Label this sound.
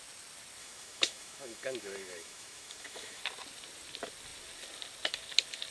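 mountain bike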